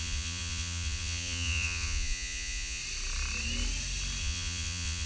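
Haas ST20SSY CNC lathe turning stainless steel bar stock under flood coolant: a steady hiss of coolant spray over a low rhythmic rumble. A machine whine climbs in pitch, holds, then falls away, repeating about every four seconds.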